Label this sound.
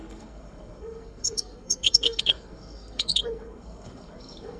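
goldfinch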